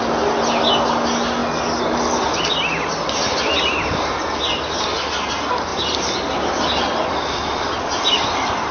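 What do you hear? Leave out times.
Small birds chirping over quiet outdoor background noise.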